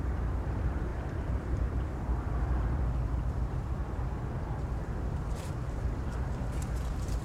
Vyžuonos, Lithuania, soundscape with shooting
a soundscape. distant traffic, close dried grass and some occasional shooting